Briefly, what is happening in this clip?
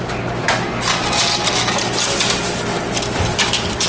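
Coins and the cash register drawer clinking as a cashier counts out change, with scattered sharp clicks and brief rustles over a low steady hum.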